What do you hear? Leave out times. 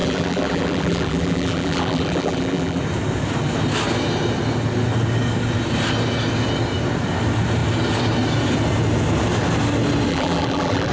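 Double-stack container freight train rolling past: steady rumble of steel wheels on rail with repeated clicks at the rail joints.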